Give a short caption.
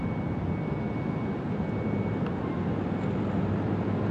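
Outdoor road traffic noise: a steady rush of passing vehicles.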